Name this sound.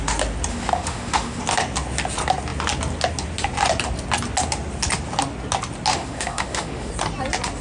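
horse hooves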